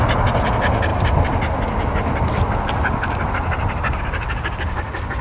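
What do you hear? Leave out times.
A dog panting steadily.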